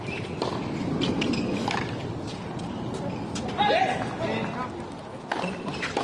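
Tennis ball struck back and forth by rackets in a rally: sharp pops about every one and a half seconds, the loudest near the end, over a background murmur of voices.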